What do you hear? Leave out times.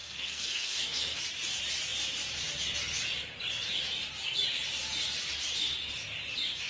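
A flock of budgerigars chattering steadily while feeding, a dense high-pitched twittering without a break.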